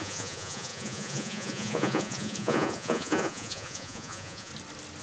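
Plastic spatula scraping and stirring in a non-stick pan of simmering mustard gravy as hilsa fish steaks are turned over, with a soft frying sizzle underneath. A few short scrapes come a couple of seconds in and again around three seconds.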